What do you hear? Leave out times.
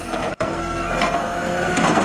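Automated side-loader garbage truck emptying curbside carts. The engine revs as the hydraulic arm lifts, tips and lowers a cart, with repeated clanks and bangs of cart and arm against the hopper, and a rattling clatter as the contents fall in.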